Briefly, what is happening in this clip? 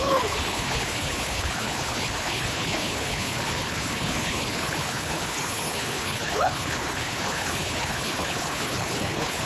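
Steady outdoor wash of water and wind noise.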